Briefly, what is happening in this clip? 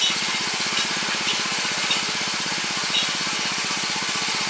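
Weima WM 900 tiller's 7 hp engine running steadily while its rotary tines churn hard, compacted soil, with scattered sharp clicks.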